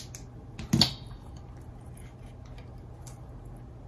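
Small tools and guitar parts handled on a workbench: a couple of light clicks, then one sharp metallic clink with a brief ring about a second in, and a few faint clicks later, over a steady low hum.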